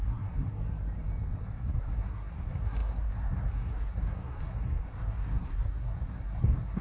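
Wind buffeting the microphone: a steady low rumble that rises and falls unevenly.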